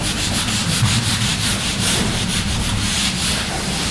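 Whiteboard eraser wiping marker off a whiteboard in quick, repeated back-and-forth strokes, faint.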